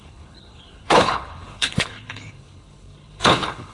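Hand-forged Viking-style axe chopping through a water-filled plastic bottle into a wooden sawhorse top: two sharp chops about a second and two and a half seconds apart, each with a short fading tail, with a lighter knock between them and another hit near the end.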